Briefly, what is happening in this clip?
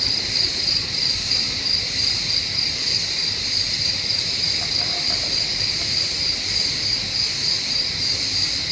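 Crickets chirping in a continuous chorus: a steady, high-pitched trill that never lets up.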